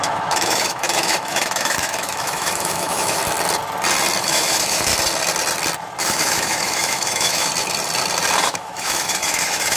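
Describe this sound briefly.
Wood lathe turning a sono (Indonesian rosewood) blank while a hand-held gouge cuts along it: a continuous rough scraping hiss of the tool on the spinning wood, broken by short dips where the tool lifts off.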